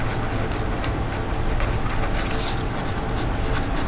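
Felt-tip marker writing on paper: soft, scratchy strokes as a word is written out by hand, with one sharper stroke about two and a half seconds in.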